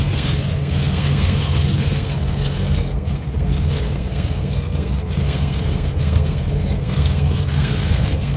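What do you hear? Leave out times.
Disposable plastic gloves rustling and crinkling as hands tear poached chicken meat off the bone, over a steady low hum.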